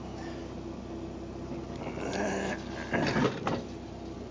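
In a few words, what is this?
workshop sounds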